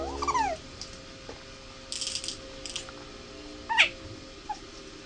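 Two short high-pitched mewing cries, one rising and falling about half a second in and a louder falling one a little after three and a half seconds in. Between them come a few crisp crunches of an Oreo cookie being chewed.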